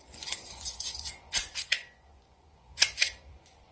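A few short, sharp clicks and small rattles from a plastic pull-chain lamp holder being handled and its pull-chain switch worked, the light coming on near the end; the loudest clicks come about three seconds in and again near the end.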